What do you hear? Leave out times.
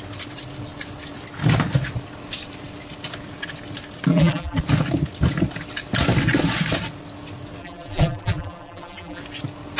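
Hands rubbing, squeezing and turning wet raw chicken pieces in a plastic basin: irregular squelches, splashes and sharp knocks, with a few longer wet rubbing bursts. A faint steady hum runs underneath.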